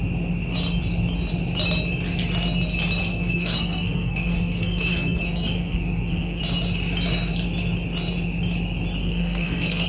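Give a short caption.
Hanging plastic chains, rings and rattle toys on a puppy play gym clinking and jingling in irregular clusters of small clicks as puppies tug and chew on them.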